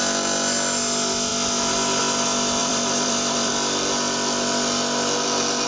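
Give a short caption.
Electric rock saw running steadily as it cuts through an agate nodule.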